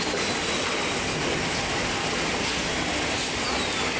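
SWIFT SWT36120M automatic cable tie gun working over motor stator leads, giving several short sharp clicks as it feeds, tightens and cuts ties, over a steady hiss of factory machinery. Two faint falling whistles, one near the start and one near the end.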